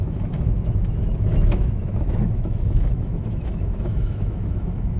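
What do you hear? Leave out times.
Steady road and engine rumble inside the cab of a moving vehicle.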